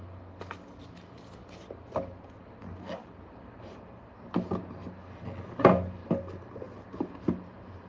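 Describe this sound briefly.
Cardboard card-game box and its deck being handled: irregular taps, knocks and rubbing as the cards are set into the box insert and the box is closed and lifted.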